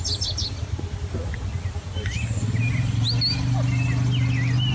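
High whistles: one sliding down in pitch right at the start, then shorter chirps and rising and falling notes. Under them a low steady hum comes in about halfway and gets louder.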